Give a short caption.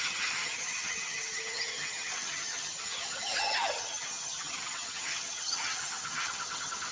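Forest ambience: insects chirping steadily.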